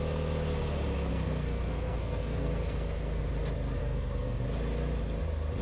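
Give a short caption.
Polaris RZR Pro XP's turbocharged twin-cylinder engine heard from inside the cab as the side-by-side drives over sand dunes, the revs rising and falling repeatedly as the throttle comes on and off.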